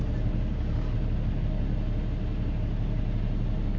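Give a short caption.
Kenworth W900's diesel engine running steadily, heard from inside the cab as the truck rolls slowly.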